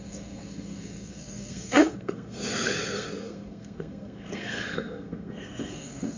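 Breath blown through a plastic straw into a nano tape balloon that is failing to inflate: puffs of air, with a short rising squeak about two seconds in.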